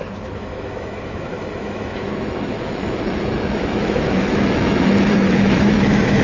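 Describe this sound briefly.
A train running on the rails.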